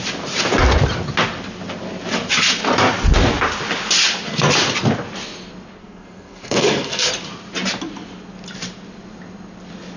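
Kitchenware being handled on a counter: a series of sharp clacks and knocks, with two heavier thuds about a second and a half and three seconds in.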